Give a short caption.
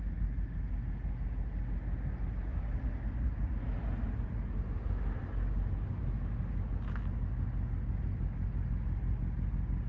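Steady low rumble of distant engines.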